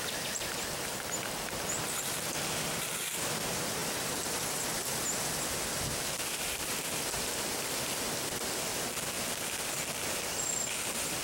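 Outdoor ambience in leafless woods: a steady hiss of air and leaves, with a few faint, short, high chirps and one brief rustle about two and a half seconds in.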